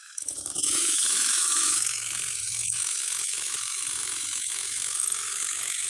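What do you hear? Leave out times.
Demolition hammer (jackhammer) chisel pounding into concrete rubble with rapid, continuous blows, stopping briefly a couple of times and restarting.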